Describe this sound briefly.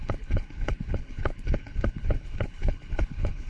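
A runner's footfalls on asphalt at a fast pace.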